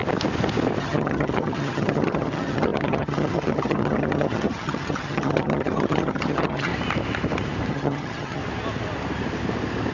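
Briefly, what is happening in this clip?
Wind rushing over a moving microphone with motorcycle engines running steadily underneath as they pace a runner.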